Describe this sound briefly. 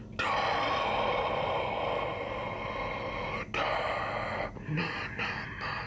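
A man gasping and breathing hard behind a hand held over his mouth. A few sharp gasps come first.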